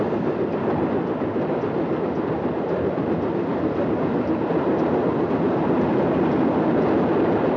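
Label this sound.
train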